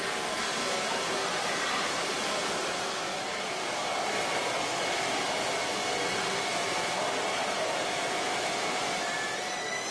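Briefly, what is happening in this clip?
A large fan or blower running, a loud steady noise with faint humming tones.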